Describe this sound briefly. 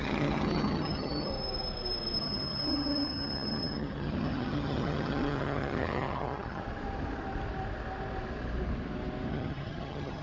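Super Soco TC Max electric motorcycle's hub motor whining, its pitch slowly rising and falling as the bike speeds up and slows, over wind and road rumble.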